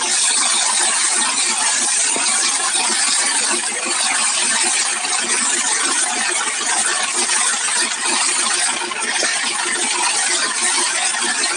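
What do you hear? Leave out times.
Mahindra Arjun 555 DI tractor's four-cylinder diesel engine running steadily while its rear wheel spins under a jet of water from a hose, with the steady hiss and splash of the spray.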